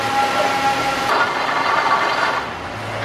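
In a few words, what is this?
machine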